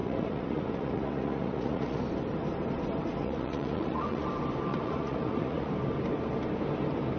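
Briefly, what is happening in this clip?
Steady in-cabin driving noise from a car moving at road speed, with engine and tyres on a wet road.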